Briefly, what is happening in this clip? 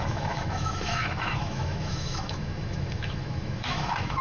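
Steel ladle stirring milk in a stainless steel pan as it heats toward the boil.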